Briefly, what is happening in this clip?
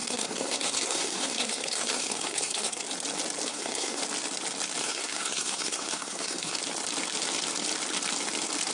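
Rain water dripping fast and hard: a steady dense patter of many drops over a hiss of falling water.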